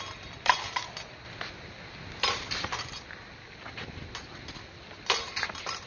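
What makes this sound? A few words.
rapier blades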